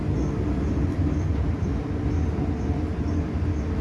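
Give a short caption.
MTR M-Train electric multiple unit running, heard from inside the car by the door.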